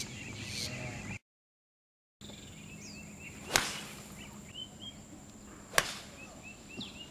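Golf club striking the ball off the tee twice: a sharp crack about four seconds in and another about two seconds later. Small birds chirp behind, and the sound cuts out completely for about a second near the start.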